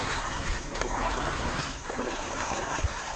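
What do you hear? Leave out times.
Water splashing and a cast net full of fish being hauled and handled.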